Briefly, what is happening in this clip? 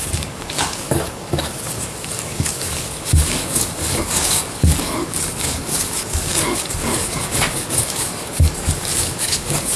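Wooden rolling pin rolling and pressing pie dough on a bamboo cutting board, with scattered dull knocks as the pin meets the board.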